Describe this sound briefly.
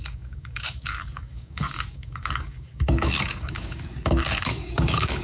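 Die-cut cardstock pieces handled and set down on a wooden tabletop: light rustles, scrapes and taps.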